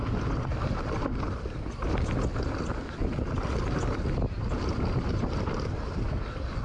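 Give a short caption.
Downhill mountain bike ride heard from the rider's camera: steady wind buffeting the microphone over the rumble of knobby tyres on a rough dirt trail, with frequent knocks and rattles from the bike over roots and rocks.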